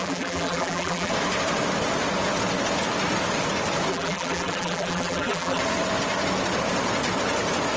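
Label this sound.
tractor reaper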